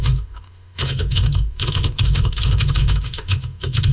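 Fast typing on a computer keyboard: rapid runs of key clicks, with a brief pause about half a second in.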